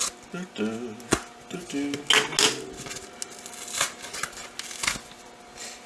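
Box cutter slicing the packing tape and cardboard of a book mailer, with scraping and about five sharp clicks and snaps as the cardboard gives.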